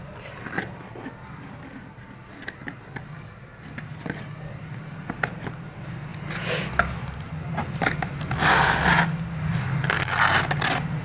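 Box cutter scraping and clicking along the taped seam of a cardboard shipping box, then the cardboard flaps pulled open with louder rustling and scraping in the second half. A steady low hum sits underneath.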